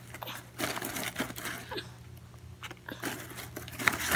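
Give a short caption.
Toddler chewing and crunching popcorn in irregular bites, with her hand rustling the brown paper bag now and then as she reaches in for more.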